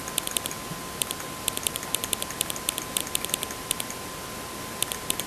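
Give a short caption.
Rapid runs of light clicks, typing-like, from a computer keyboard and mouse being worked, coming in bursts with short pauses. Under them runs a steady high whine and hiss.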